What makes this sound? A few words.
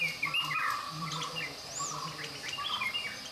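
birds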